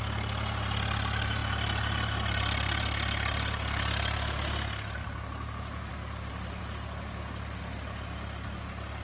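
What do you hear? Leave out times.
Swaraj 744 FE tractor's three-cylinder diesel engine running steadily while working a flooded paddy field.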